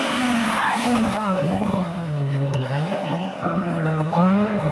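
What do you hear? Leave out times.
Rally car engines at full attack on a stage, Renault Clios among them: the engine note rises and falls again and again with gear changes and lifts through the bends, with tyre noise on the road.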